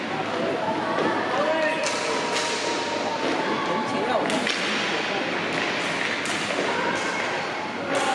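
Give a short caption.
Inline hockey play in a large echoing hall: irregular sharp clacks and knocks of sticks hitting the puck and the rink boards, over the rolling of skate wheels on the wooden floor and distant shouts of players and spectators.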